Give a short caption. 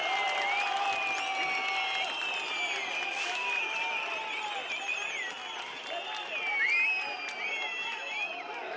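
A large street crowd shouting.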